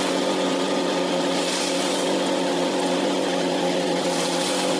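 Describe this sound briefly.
A ship's diesel engine running steadily: an even drone made of several steady tones.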